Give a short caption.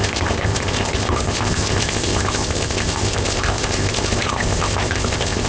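Steady, unbroken running-water noise, a continuous watery rush with no pauses or changes, of the kind used as the masking track of a subliminal audio.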